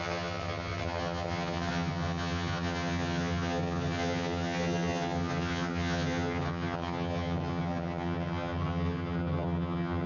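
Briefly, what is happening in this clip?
Jet roar from the F-22 Raptor's twin Pratt & Whitney F119 turbofans as it takes off and climbs away overhead.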